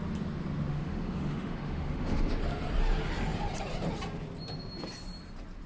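Elevator car running with a low rumble and rattling, loudest about two seconds in, as it comes to a stop and its doors open. A thin high tone sounds briefly about four and a half seconds in.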